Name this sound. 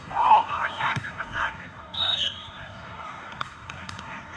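shouting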